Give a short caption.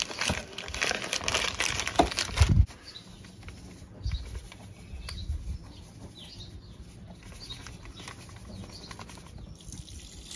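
Bicarbonate of soda shaken from a cardboard box into a plastic basin of combs and brushes.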